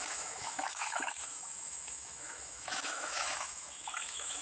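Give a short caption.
Steady high-pitched insect chorus with a regular pulse, over rustling of brush.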